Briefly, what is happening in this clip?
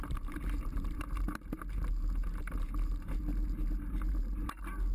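Loud, continuous ride noise picked up by a GoPro HD2 mounted on a saddle while riding a rough trail: low rumbling wind buffeting and vibration on the camera, with a few sharp knocks from bumps.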